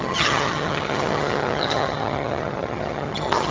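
Badminton rackets striking the shuttlecock during a rally: sharp cracks at the start, again under a second later and once more near the end, over the steady echoing background noise of a large sports hall.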